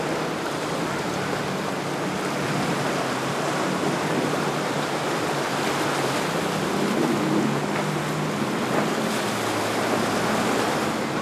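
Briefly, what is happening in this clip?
Powerboat engines running at a low hum that shifts in pitch, over a steady rush of waves and wind.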